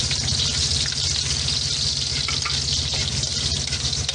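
Sliced onions sizzling in hot oil in a metal wok, stirred with a metal spoon, with a steady low hum underneath.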